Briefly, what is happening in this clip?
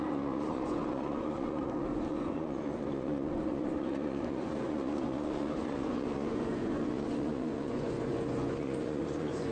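Canal tour boat's engine running steadily, a drone with several steady pitches.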